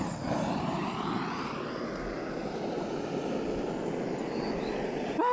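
Portable gas canister stove burner running with a steady roar while it is carried across the table, its sound shifting as it moves. About five seconds in, one short, loud squeak that rises and falls in pitch.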